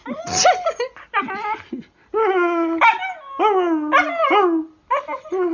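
A husky giving a run of about six drawn-out whining yowls, one after another, many sliding down in pitch at the end.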